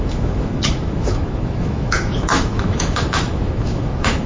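Snow crab shell cracking and snapping in the hands, a string of sharp clicks, most of them bunched together in the middle.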